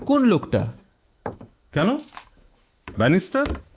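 A man's voice in short spoken utterances, three brief bursts with pauses between. A faint, high, steady tone lies underneath.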